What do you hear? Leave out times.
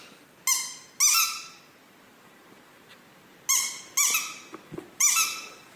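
A dog's squeaky toy squeezed by hand again and again, giving short, high-pitched squeaks in irregular runs, with a couple of brief pauses.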